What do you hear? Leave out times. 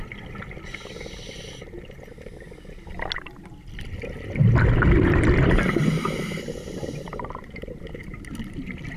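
A scuba diver's exhaled breath bubbling out of the regulator underwater.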